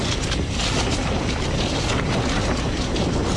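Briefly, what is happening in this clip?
Heavy wind noise on the camera microphone of a mountain bike rolling fast down a dirt trail, with tyres crackling and rustling over dry fallen leaves and small rattles from the bike.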